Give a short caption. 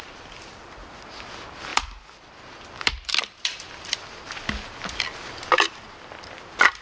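Axe chopping wood: about six sharp strikes at uneven intervals.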